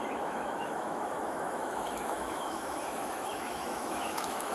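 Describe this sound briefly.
Steady rushing background noise picked up by a police body camera's microphone, with a few short clicks and knocks from the camera being handled as the wearer moves.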